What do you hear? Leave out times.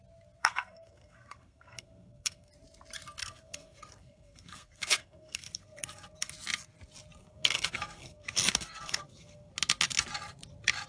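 Grundfos central-heating circulator pump that has run dry and seized, its motor humming with a steady tone while it struggles to turn.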